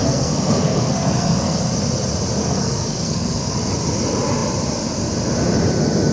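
A steady, distant engine-like rumble that fades slowly, with a faint high hiss above it.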